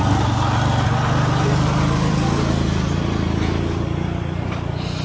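A motor engine running with a steady low hum, easing off slightly toward the end.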